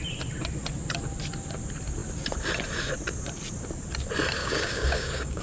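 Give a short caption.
Chopsticks clicking and scraping against a ceramic bowl as food is shoveled into the mouth and chewed.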